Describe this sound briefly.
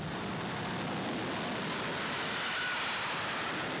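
Jet engines of a three-jet Mack show truck running with a high steady whine that creeps up in pitch.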